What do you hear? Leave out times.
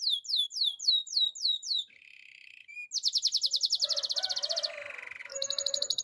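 Canary singing.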